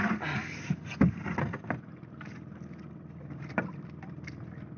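Paddling a small outrigger banca: a few knocks of the paddle against the hull and some water noise in the first two seconds, one more knock later, over a steady low wash of wind and sea.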